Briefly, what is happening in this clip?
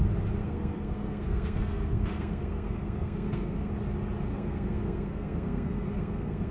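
Scania K230UB city bus's rear-mounted diesel engine and driveline running under way, heard inside the passenger cabin.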